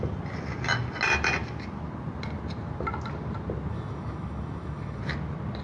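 Kitchen dishes and utensils clattering: a short knock about half a second in, then a louder clink and clatter of dishware, followed by a few light clicks.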